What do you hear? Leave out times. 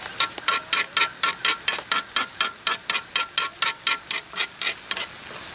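Spicy stir-fry sizzling on a round griddle pan as stainless tongs and a spoon toss it, their metal clinking and scraping against the pan.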